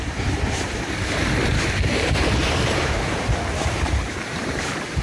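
Sea waves washing onto a sandy beach, one surge swelling and fading about halfway through, with wind buffeting the microphone.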